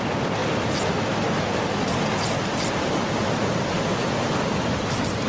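Steady roar of a giant breaking wave and its churning whitewater, with a few short high hissing crackles.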